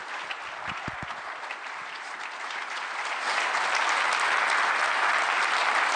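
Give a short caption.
Audience applause.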